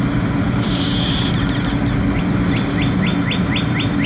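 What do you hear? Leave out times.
Small songbirds calling and chirping.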